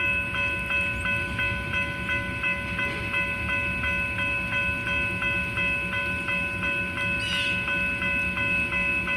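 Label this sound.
warning bell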